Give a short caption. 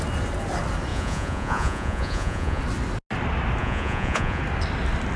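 Outdoor background noise.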